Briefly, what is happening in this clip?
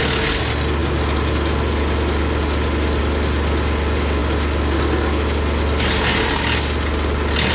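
Tractor-driven BECO 4-inch PTO wood chipper running steadily with a deep hum.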